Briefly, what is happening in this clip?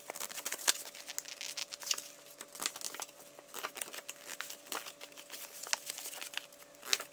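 A sheet of colour paper being handled and folded by hand, with frequent, irregular crisp rustles and crinkles as creases are pressed in.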